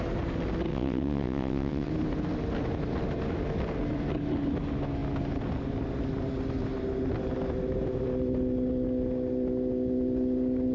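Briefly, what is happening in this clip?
2018 BMW S1000R inline-four with a full Akrapovic exhaust running at steady highway cruising speed, over constant wind and road noise.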